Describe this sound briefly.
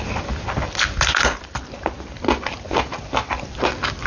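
A person chewing and crunching raw vegetables close to the microphone, with many small crisp mouth clicks.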